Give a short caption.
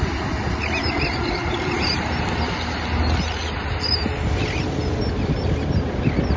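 Wind rumbling on the microphone over the distant running of a motorboat's outboard engine.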